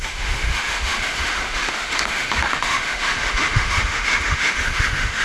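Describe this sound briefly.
Water lapping and gurgling against a small fishing boat's hull.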